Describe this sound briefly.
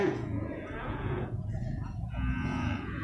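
Water buffalo calling in a market pen.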